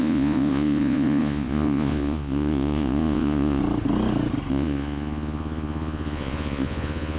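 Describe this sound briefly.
Husqvarna enduro motorcycle engine heard from on the bike, running at low revs over rough forest trail with the throttle blipped repeatedly.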